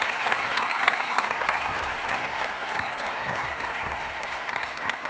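Audience applauding: dense, steady clapping from a large crowd, easing slightly toward the end.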